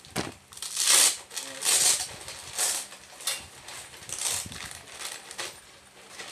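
Rustling and crinkling of a Foodpanda insulated delivery bag's nylon shell and foil lining, pulled and folded by hand in a series of irregular bursts.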